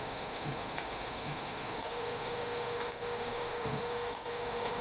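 Dried fish (tuyo) sizzling steadily as it fries in a stainless steel pan, with metal tongs clicking sharply against the pan three times as the pieces are turned.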